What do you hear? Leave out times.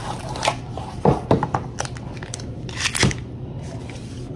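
Cardboard trading-card box being opened and handled.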